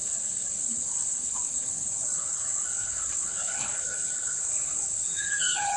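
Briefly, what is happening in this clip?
Steady high-pitched drone of an insect chorus.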